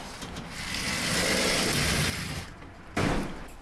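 A sliding glass door running along its track with a rising rush that stops abruptly, then a single sharp bang a little past three seconds as a door is shut.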